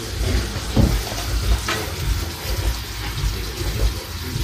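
Soy sauce poured from a bottle onto a plate of noodles: a faint liquid trickle with a couple of soft knocks.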